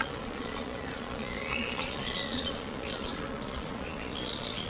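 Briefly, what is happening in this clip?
Dry-forest insect ambience.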